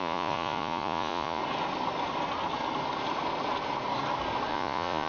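Radio-controlled model tractor running, a steady engine-like drone with no breaks or sudden sounds.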